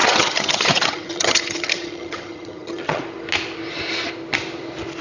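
Foil trading-card pack wrapper crinkling as it is torn open, then about five separate sharp ticks as the cards are handled and flicked through.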